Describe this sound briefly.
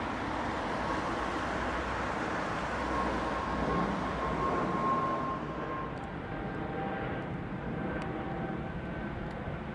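Jet airliner engines running.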